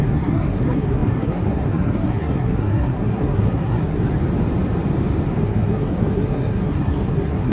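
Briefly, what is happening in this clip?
Steady engine and rushing-air noise of a Boeing 787-9 Dreamliner heard inside the passenger cabin as the airliner climbs after takeoff. It is a constant low-pitched rumble, with a few faint ticks.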